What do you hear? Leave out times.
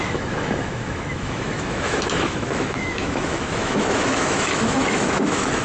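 Rustling of clothing and small clicks as gear is handled.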